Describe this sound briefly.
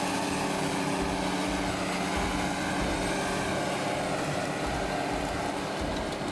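Case IH Quadtrac 485 tracked tractor's diesel engine running steadily as it pulls an air seeder, a continuous drone.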